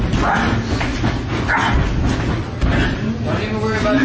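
Short, indistinct vocal cries with a few dull knocks while fighters grapple on a ring mat; no words can be made out.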